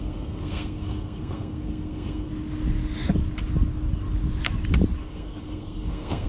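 Spinning rod and reel being cast and handled: three sharp clicks near the middle, two of them close together, over a steady low rumble and a faint hum.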